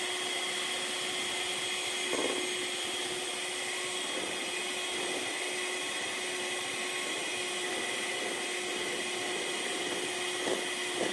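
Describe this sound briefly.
Electric hand mixer running steadily, its beaters whipping a bowl of whipping-powder cream.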